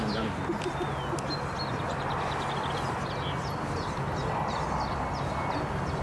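Small birds chirping throughout in short, quick, high calls over a steady outdoor background rush.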